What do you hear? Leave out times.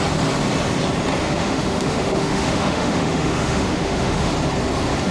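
Iveco lorry's diesel engine running steadily as the loaded truck manoeuvres slowly out of a tight yard, heard from inside the cab.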